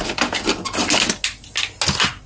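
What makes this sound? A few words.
clicks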